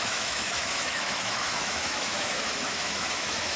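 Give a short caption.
Steady wash of splashing water from several swimmers sprinting in a pool, their arm strokes and kicks churning the surface.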